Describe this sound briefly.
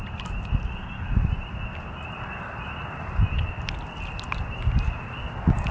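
Pond water sloshing and gurgling around a largemouth bass as it is held in the water and released.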